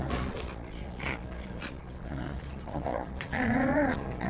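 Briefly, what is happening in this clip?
Miniature schnauzer puppies play-growling as they wrestle and mouth: several short, high-pitched growls.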